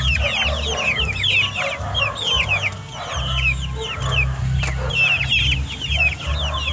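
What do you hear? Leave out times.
A flock of chickens calling continuously as they feed, a dense chatter of rapid, short, falling peeps and clucks.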